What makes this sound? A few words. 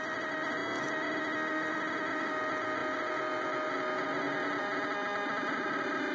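3D printer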